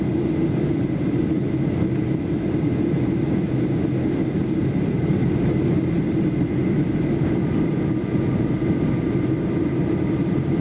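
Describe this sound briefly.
Steady cabin noise of a Boeing 737-8200 in descent: the hum of its CFM LEAP-1B engines and the rush of air over the fuselage, heard from a seat over the wing.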